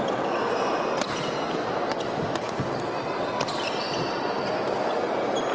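Badminton rally: several sharp racket strikes on the shuttlecock, and shoes squeaking briefly on the court floor, over the steady din of a large sports hall.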